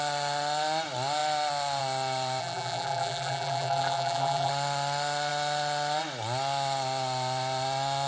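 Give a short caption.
New West 588 two-stroke chainsaw running near full throttle as it cuts into the trunk of a ketapang (tropical almond) tree.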